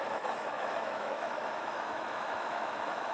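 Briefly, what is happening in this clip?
Hand-held propane torch burning with a steady rush of flame while heat-treating a bamboo stick.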